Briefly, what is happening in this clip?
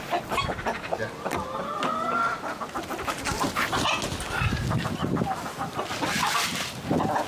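Domestic chickens clucking, with many sharp clicks scattered throughout.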